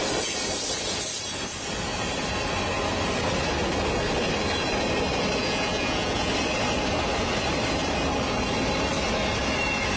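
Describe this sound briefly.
A loaded mixed freight train's cars rolling past close by: a steady, loud rumble and clatter of steel wheels on rail, with some high wheel squeal.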